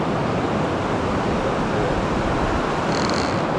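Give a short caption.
Steady rushing of a river's current over stones.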